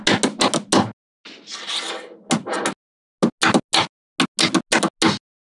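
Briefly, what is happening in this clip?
Small magnetic balls clicking and snapping together: quick clusters of sharp clicks and short rattles, broken by brief silent gaps.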